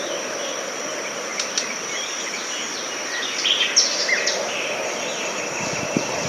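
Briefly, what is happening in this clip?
Outdoor field recording from wooded riverside habitat: a steady background hiss with several small birds chirping and calling.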